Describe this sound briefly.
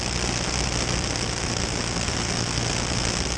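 Champ kart engine running hard at racing speed, heard from an onboard camera on the kart's cage. It holds a fairly steady note with only slight dips.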